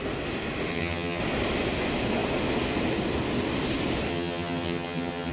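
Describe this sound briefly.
Taiwan Railways Hello Kitty tourist train pulling into the station.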